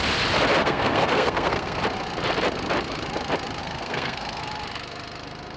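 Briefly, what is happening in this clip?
Birel N35 rental go-kart slowing down: engine and wind noise fade steadily.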